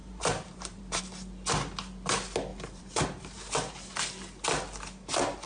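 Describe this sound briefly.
Hands pressing and squeezing crunchy slime packed with foam beads.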